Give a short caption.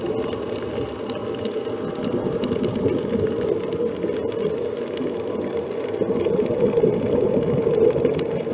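Scuba diver's regulator breathing heard underwater through a camera housing.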